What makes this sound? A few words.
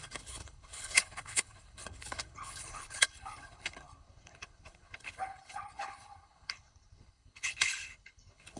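rooster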